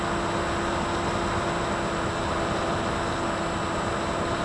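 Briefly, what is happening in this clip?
Electric motor and propeller of a HobbyKing Falcon Wing flying wing in flight, heard from its onboard camera: a steady hum over the rush of air.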